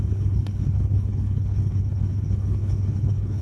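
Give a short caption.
Airliner engines and cabin noise heard from inside the passenger cabin on descent.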